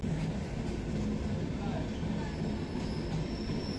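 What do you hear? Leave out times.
Moving passenger train heard from an open coach doorway: steady wheel-and-rail rumble and clatter.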